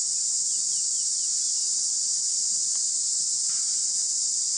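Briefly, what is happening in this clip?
Steady, high-pitched drone of an insect chorus.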